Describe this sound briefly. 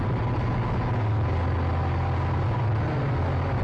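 Quadcopter's electric motors and propellers heard from the onboard camera: a steady whine over a loud, heavy low rumble.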